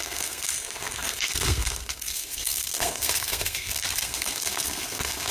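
Reformed gym chalk made from baby powder, crushed and crumbled between the hands: soft powdery crunching with many short, sharp crackles, and a duller press about one and a half seconds in and again near the end.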